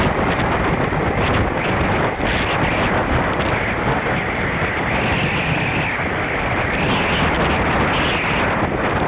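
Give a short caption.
Wind rushing over the microphone of a camera mounted on a road bike moving at race speed, mixed with tyre and road rumble.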